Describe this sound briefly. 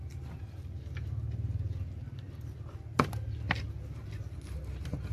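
Knife working through a large sweetlips fish on a slatted wooden table.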